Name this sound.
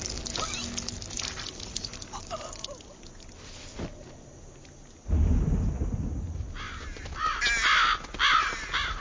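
thunder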